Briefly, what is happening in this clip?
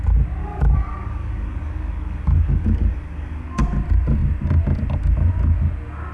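Scattered sharp clicks from computer keyboard and mouse use, over repeated low rumbling thumps.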